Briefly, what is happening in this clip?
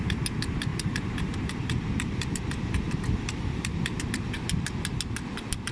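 Wind buffeting the microphone in a continuous low, gusty rumble.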